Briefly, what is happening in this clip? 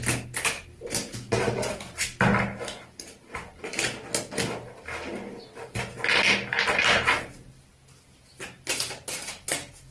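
A deck of oracle cards being shuffled by hand.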